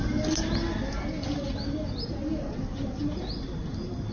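Small bird giving a short, high chirp over and over, about once a second, over a steady low background rumble. A single sharp click sounds about half a second in.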